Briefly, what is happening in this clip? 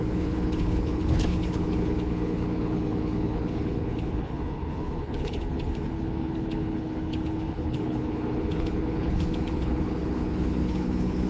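Cummins ISCe six-cylinder diesel of a Dennis Trident 2 double-decker bus running while the bus is under way, heard from inside the passenger saloon as a steady low drone with scattered clicks and rattles.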